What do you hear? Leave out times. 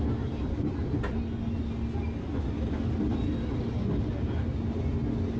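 KRL Commuterline electric commuter train running, heard from inside the car: a continuous low rumble of wheels on rails with a steady hum.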